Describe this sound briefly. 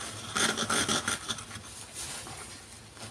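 Wooden pestle pounding powdered gym chalk in a bowl.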